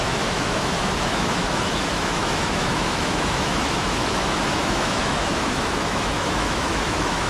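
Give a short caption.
Steady rush of flowing water, growing slowly louder.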